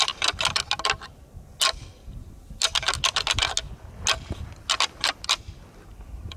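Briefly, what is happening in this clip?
A pair of deer antlers rattled and clacked together, a hunter's rattling call imitating sparring bucks.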